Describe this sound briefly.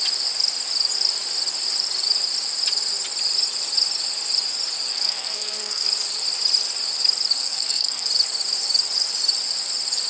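A chorus of crickets trilling continuously, a steady, dense, high-pitched buzz that does not let up.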